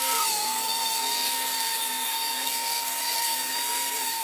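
Angle grinder with a wire cup brush running with a steady, faint high whine, brushing old paint and dirt off a tractor's sheet metal. The pitch dips briefly about half a second in and again near the end.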